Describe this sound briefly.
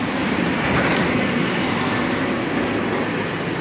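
A passing motor vehicle.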